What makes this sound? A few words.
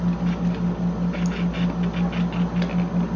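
balloon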